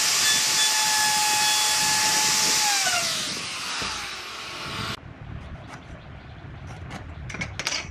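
Handheld electric wood router (1850 W, 22,000 rpm) running at full speed with a high whine as it routs pine, then switched off about two and a half seconds in, its pitch falling as the motor spins down. After that come quieter rubs and knocks of wooden beams being handled on a bench, with one louder knock near the end.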